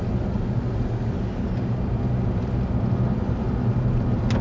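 Cockpit noise of a Boeing 747 freighter at rotation and liftoff under takeoff power: a steady rumble of engines and airflow with a low hum. There is a brief click near the end.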